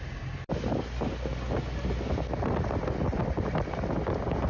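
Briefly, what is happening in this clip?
A vehicle driving on a wet road, heard from inside with the window open: a steady low engine and road rumble under gusts of wind buffeting the microphone.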